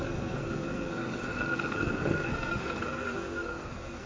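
Low, steady rumble of a motor vehicle, with a thin steady high whine over it and a couple of faint knocks.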